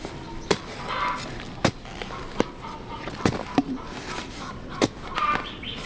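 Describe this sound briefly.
Chickens clucking.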